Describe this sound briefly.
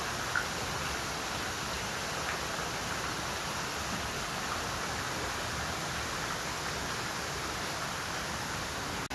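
Steady rush of flowing water, an even hiss with no break.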